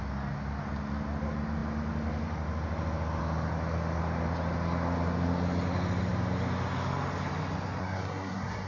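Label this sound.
referee whistle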